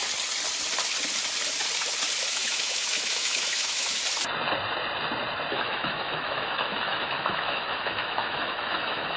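Steady rushing and splashing of a small waterfall and stream running over rocks. About four seconds in, the rushing abruptly turns duller.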